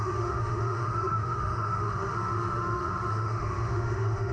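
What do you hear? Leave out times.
Wingless sprint cars racing on a dirt oval, their engines running hard in a loud, unbroken drone whose pitch wavers, rising and dipping slightly as the throttle comes on and eases through the turns.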